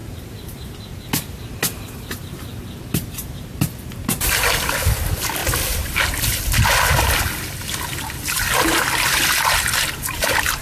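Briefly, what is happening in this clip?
Water splashing, sloshing and trickling in irregular bursts as a large pangasius catfish is dipped and rinsed by hand in a shallow muddy pool.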